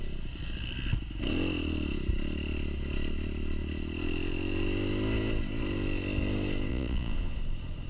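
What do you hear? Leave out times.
2019 Kawasaki KX250's four-stroke single-cylinder engine heard up close from the bike, revving up and falling back again and again as the rider works the throttle and gears around a motocross track, with wind on the microphone.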